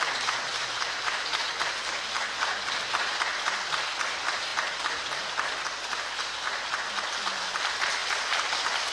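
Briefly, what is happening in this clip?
Audience applauding, many hands clapping steadily and without a break.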